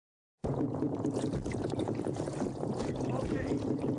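Underwater recording of sound-producing sciaenid fish, croakers and drums, calling: a dense, continuous low drumming made of many rapid knocks and grunts. It starts abruptly about half a second in.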